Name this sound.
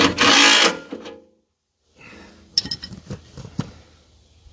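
cordless drill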